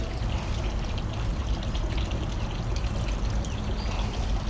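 Steady trickling and lapping of water at the seawall, over a low, even rumble.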